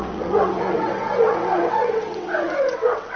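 A dog whining and howling in long, wavering, pitch-bending cries, over a held low chord that fades out about two-thirds of the way through.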